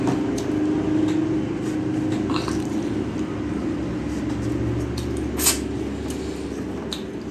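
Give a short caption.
Eating by hand from a steel plate: fingers squishing and mixing rice and curry, and chewing, with a few short sharp clicks of fingers or nails against the plate. A steady low hum lies under it throughout.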